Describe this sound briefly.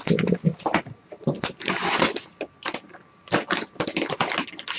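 Craft supplies being handled and searched through: irregular crinkling and rustling with sharp clicks and knocks, in uneven bursts with short pauses.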